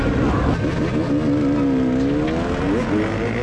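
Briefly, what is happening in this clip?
Freestyle motocross bike engine revving hard, the pitch rising and falling over and over as the throttle is worked through the ramps and jumps.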